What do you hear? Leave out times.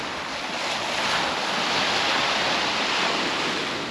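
Sea surf washing and breaking on the beach, with wind rushing across the microphone.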